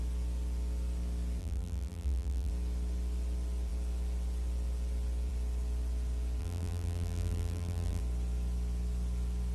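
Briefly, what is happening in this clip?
Steady electrical mains hum with a ladder of overtones, under a constant hiss: background noise on the soundtrack of a silent film transfer, with no other sound.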